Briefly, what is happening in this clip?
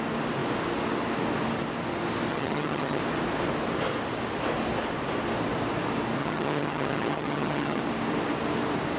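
Keisei 3400-series electric train standing at the platform before departure, its on-board equipment running with a steady hum, with a few faint clicks.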